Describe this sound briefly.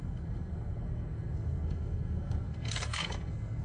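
Steady low road and engine rumble heard inside the cabin of a moving car.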